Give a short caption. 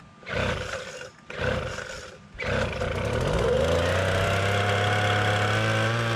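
An engine starting: a few short noisy bursts.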